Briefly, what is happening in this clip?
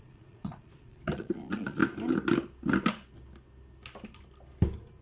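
Clicks and knocks of a hand blender's chopper attachment being handled and the motor unit fitted onto the bowl.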